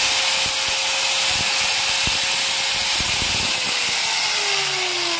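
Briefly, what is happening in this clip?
Xtra Power 1114 5-inch (125 mm) marble cutter running free with no load at full speed, rated 11,500 rpm, a steady high whine.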